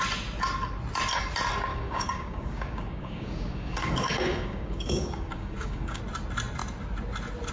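Small wrench clinking and clicking against the metal GPS antenna connector nut of a RAK7249 gateway as it is worked loose: a scattering of short metallic clinks, the loudest about four seconds in, with lighter quick ticks later on.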